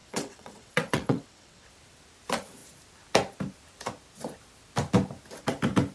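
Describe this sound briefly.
Hands lifting and folding a sheet of oiled yeast dough on a plastic oilcloth table: irregular soft taps, light thuds and handling noises.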